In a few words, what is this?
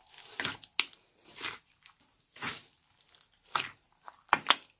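slime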